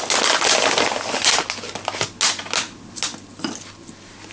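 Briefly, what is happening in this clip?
Breakfast being put together by hand: a spoon scooping yogurt from a plastic tub into a glass bowl, a snack bag crinkling, and granola and nuts pouring into the bowl. It comes in several bursts of rustling and clinking.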